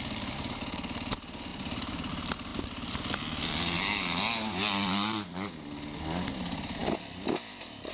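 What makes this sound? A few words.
motorcycle engine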